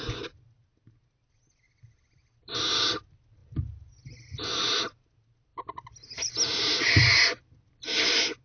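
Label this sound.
barn owl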